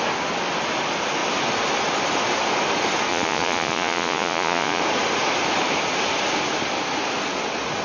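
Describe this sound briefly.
Steady outdoor rushing noise, an even hiss with no distinct events, of the kind made by surf, rain or wind.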